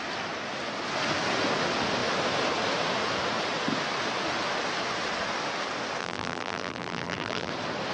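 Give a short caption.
Surf breaking and washing onto the beach.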